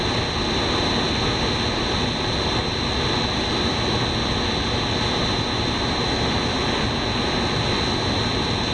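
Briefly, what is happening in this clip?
Twin-screw snack extruder line running: a steady, loud machine drone with a constant high-pitched whine on top.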